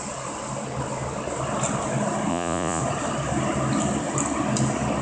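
A person drinking soda straight from a glass bottle, with a few faint sips and swallows over a steady low hum of room background.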